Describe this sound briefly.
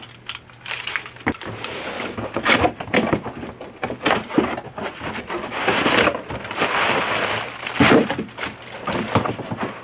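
Cardboard shipping box being unpacked.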